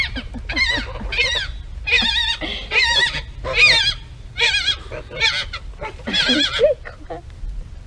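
A flock of white domestic geese honking: a string of separate honks, about one a second, each wavering in pitch.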